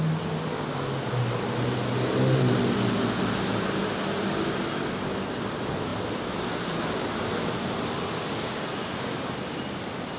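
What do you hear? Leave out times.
Road traffic.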